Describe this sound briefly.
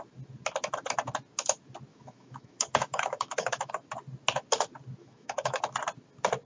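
Typing on a computer keyboard.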